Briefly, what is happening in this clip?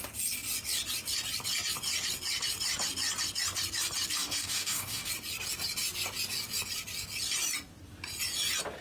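A steel knife blade, forged from a tractor plough disc, is being sharpened on a whetstone, with a gritty scraping of metal on stone.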